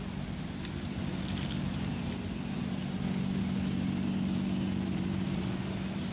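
Steady low hum of an engine running in the background, even throughout, with a thin steady high-pitched tone above it.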